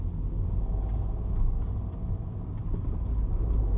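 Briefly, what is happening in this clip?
Turbocharged 1.6-litre four-cylinder engine of a Mini Cooper S R56 with a K&N Typhoon cold air intake, running while driving and heard from inside the cabin.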